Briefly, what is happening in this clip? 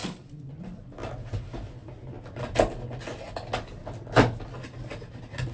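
Cardboard trading-card box being handled and opened by hand: scraping and rubbing of the flaps with a few sharp taps and knocks.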